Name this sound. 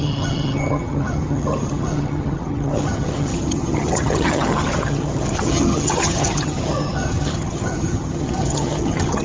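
waterfowl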